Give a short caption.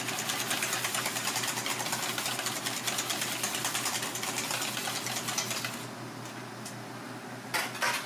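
Wire whisk beating eggs in a stainless steel bowl.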